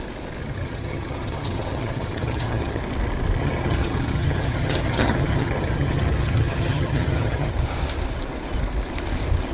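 Bicycle rolling along a concrete street: steady tyre and riding noise with low wind rumble on the microphone that grows stronger near the end, and a single click about five seconds in.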